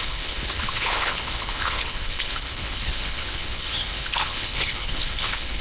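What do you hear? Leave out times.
Insects chirping in short, high, repeated calls, over an irregular scatter of rustles and snaps from tall grass being pushed through.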